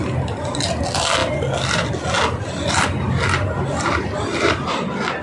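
A person biting and chewing Lay's potato chips: a string of crisp crunches, about two a second.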